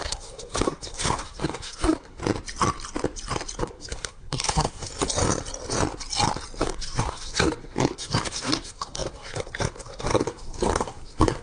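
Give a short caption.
Thin sheets of ice crunching and cracking as they are bitten and snapped apart by hand. The sound is a dense, continuous run of crisp cracks.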